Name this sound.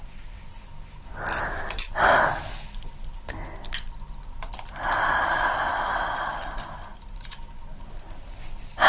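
breathing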